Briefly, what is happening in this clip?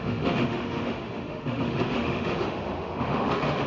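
Freight train of loaded ethanol tank cars rolling past, its steel wheels clacking over the rail joints in a steady, evenly repeating clickety-clack.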